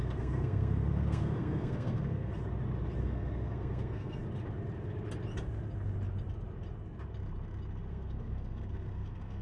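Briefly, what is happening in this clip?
Semi-truck's diesel engine running under way, heard from inside the cab.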